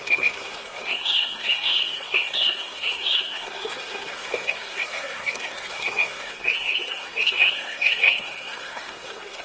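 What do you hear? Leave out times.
Birds chirping in repeated short phrases of quick, falling notes over a steady trickle of running water.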